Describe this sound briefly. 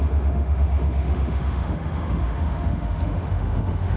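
Union Pacific geeps (EMD GP-series diesel locomotives) running as they roll slowly past.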